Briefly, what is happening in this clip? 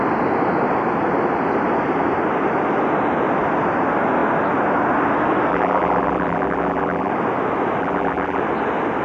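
Wind rushing over the camcorder microphone together with rough, wind-blown surf breaking on a rocky shore.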